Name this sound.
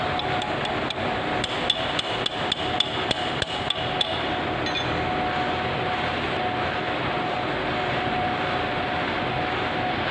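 hammer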